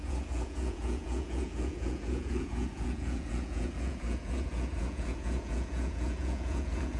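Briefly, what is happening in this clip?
Cammed V8 in a lowered GMC Sierra pickup, fitted with a BTR Stage 4 cam and a Corsa Extreme equal-length exhaust run without resonators, idling with a loud, evenly pulsing exhaust beat.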